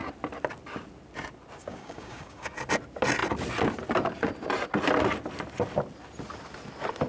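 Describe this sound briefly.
Plastic radiator fan shroud for a Chevrolet Trailblazer being slid down into place in front of the radiator, scraping and knocking against it and the engine-bay parts in a string of uneven rustles and taps.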